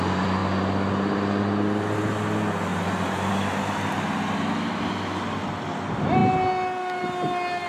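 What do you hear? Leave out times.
Fire engine running Code 3.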